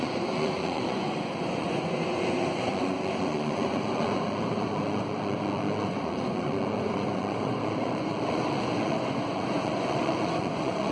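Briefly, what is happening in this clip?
Scania K230UB city bus under way, heard from inside the passenger cabin: its Scania DC9 diesel engine and road noise.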